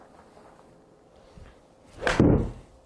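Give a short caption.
Golf iron striking a ball off a hitting mat in a full swing.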